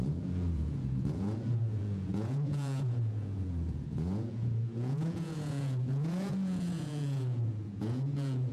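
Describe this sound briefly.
Mitsubishi Eterna GTI's engine heard through a newly fitted NDK aftermarket exhaust with twin tips: idling steadily.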